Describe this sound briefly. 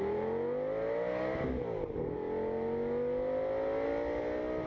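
Lamborghini Gallardo Spyder's V10 engine accelerating up through the gears.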